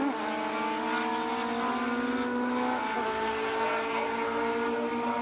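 Historic Chevron B16 sports-racing car accelerating hard with another racing car alongside, its engine note piercing and climbing steadily in pitch. It drops briefly at upshifts about a third of a second in and again about three seconds in.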